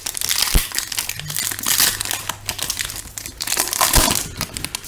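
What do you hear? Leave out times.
Foil wrapper of a Panini Optic basketball card pack crinkling and tearing as it is ripped open by hand, in several bursts of rustling, with two sharp clicks along the way.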